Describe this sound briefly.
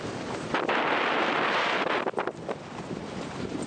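Four Siberian huskies running on leads over sand, heard under loud rushing noise from wind and movement on a handheld microphone, which comes in two long stretches.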